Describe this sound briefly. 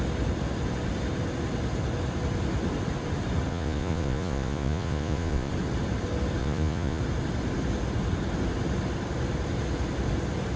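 A riverboat's engine running steadily under way, with water rushing past the hull.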